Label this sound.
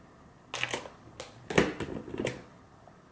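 kitchen utensils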